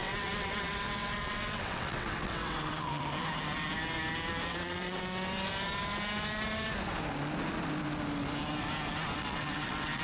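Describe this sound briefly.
IAME KA100 100cc two-stroke kart engine at racing speed. Its pitch climbs through each straight.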